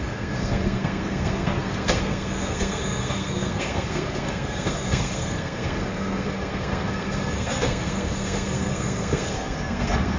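Passenger train of LHB coaches running through a station: a steady rail rumble, with thin high wheel squeal coming and going and a few sharp clacks over the rail joints.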